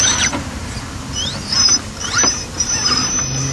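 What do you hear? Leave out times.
An RC rock crawler's Holmes Hobbies Revolver brushless motor and drivetrain whining in short bursts of throttle, with its tyres scrabbling on slick, muddy rock as it works for traction.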